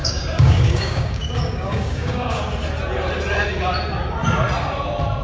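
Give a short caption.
Volleyball being struck and bouncing on a hardwood gym floor, sharp slaps ringing through a large hall.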